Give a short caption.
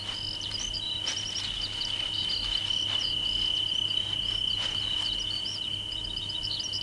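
A desert insect chorus: a steady, high-pitched trill with many short, high chirps laid over it and scattered soft clicks.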